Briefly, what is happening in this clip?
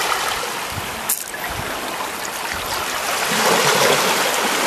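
Small sea waves breaking and washing in over a beach of pebbles and slate stones.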